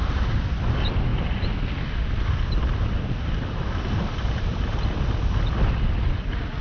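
Wind rushing over the microphone of a camera riding on a moving bicycle: a steady low rumble with hiss above it.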